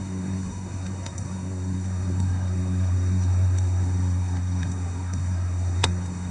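A steady low machine hum, like an engine running in the background, swelling slightly mid-way. A few faint light clicks sound over it, with one sharper click about six seconds in.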